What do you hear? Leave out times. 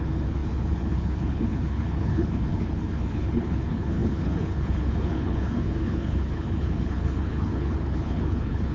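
Iarnród Éireann 201 class diesel locomotive with its EMD 12-710 two-stroke engine under way, heard from on board the train it hauls.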